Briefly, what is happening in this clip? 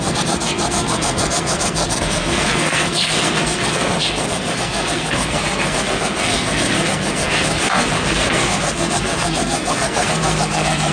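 Pencil shading on lined notebook paper: rapid back-and-forth strokes of graphite scratching steadily across the page, with an occasional louder tick.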